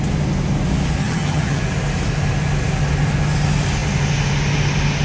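Motor vehicle running steadily, with a constant low engine hum and road noise.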